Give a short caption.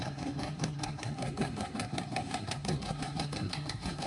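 Small wooden fishing boat's engine running steadily.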